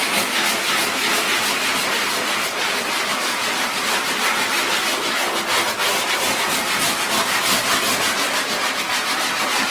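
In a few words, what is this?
scrub brush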